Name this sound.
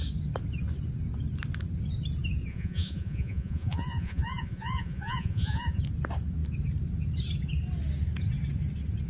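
monkey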